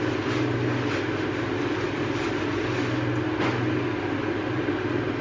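A steady mechanical hum with a low drone that swells and fades about once a second.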